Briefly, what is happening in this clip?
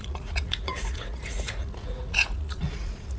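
Close-miked crunching and chewing of crisp, hollow pani puri shells.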